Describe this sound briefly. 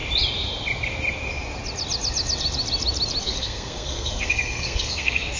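A chorus of birds chirping and trilling over a steady low background rumble.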